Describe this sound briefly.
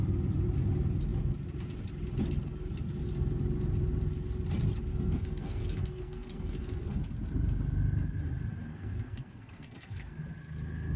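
Auto-rickshaw engine running under way, heard from inside the open cabin, with the body clattering over a rough road.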